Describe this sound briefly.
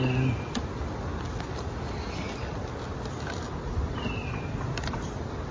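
Honeybees humming steadily around an open hive while frames are pried apart with a metal hive tool.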